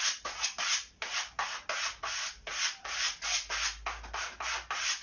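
Quick rubbing strokes across freshly hung wallpaper, about four a second, as the paper is smoothed flat onto the wall.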